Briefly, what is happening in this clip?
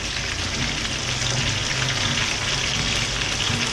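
Fish frying in hot oil in a pan: a steady sizzle with fine crackling.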